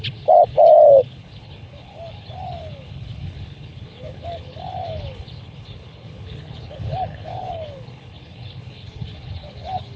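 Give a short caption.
Spotted dove cooing in two long runs of repeated coo notes.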